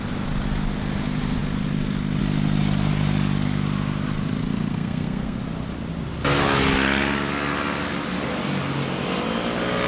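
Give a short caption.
Motorcycle engines and exhausts.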